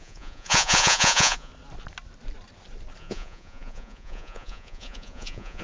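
Airsoft gun firing one quick burst of about six shots, lasting under a second, about a second in.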